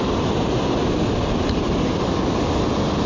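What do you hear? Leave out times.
Steady rushing of water pouring over a low river spillway.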